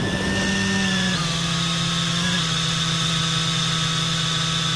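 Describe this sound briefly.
A multirotor drone's electric motors and propellers whine loudly, heard close up from the camera mounted on the drone.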